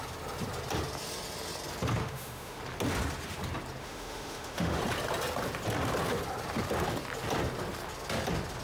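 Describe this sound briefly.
Garbage truck with a Curotto-Can automated cart arm.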